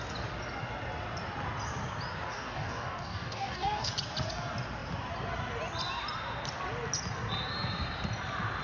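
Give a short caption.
Basketball game sounds on a hardwood court in a large gym: a ball bouncing with many short knocks, over a constant background of player and spectator voices, with a few brief high tones now and then.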